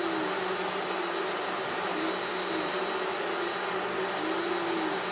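Geeetech Mizar S 3D printer running a fast print: the stepper motors whine in a pitch that rises and falls a little more than once a second as the print head circles a round wall, over a steady hiss. It is extruding plastic as fast as it can in a material-throughput test.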